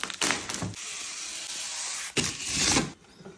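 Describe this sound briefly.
Quick plastic clicks, taps and knocks as small items are handled and set into white plastic organiser compartments and a plastic lid is opened.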